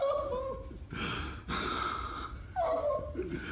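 Children's emotional gasps and heavy breathing through their hands. A high squeal trails off at the start, and a short falling whimper comes about two and a half seconds in.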